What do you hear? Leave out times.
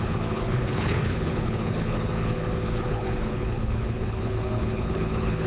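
An engine running steadily at constant speed: a continuous hum made of several steady tones, with no change in pitch or level.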